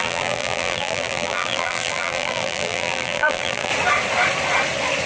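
Scattered short animal calls and chirps, with one louder, brief honk-like call about three and a half seconds in.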